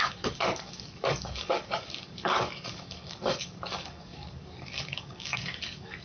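Scattered clicks and taps of small plastic bottles and caps being handled and opened over a table, with a sharper knock about two seconds in.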